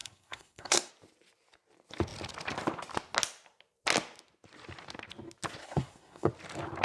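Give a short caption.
Pages of a thick softcover book riffled and flipped hard by hand: bursts of fast paper fluttering and sharp snaps, separated by short pauses.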